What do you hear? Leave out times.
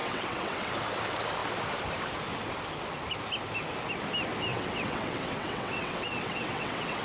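Small waves washing over a rocky, shelly shore as a steady rush.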